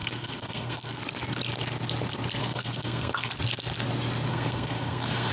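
Lager poured from a glass bottle into a slow cooker full of beans and stock, splashing and fizzing with many small crackling pops.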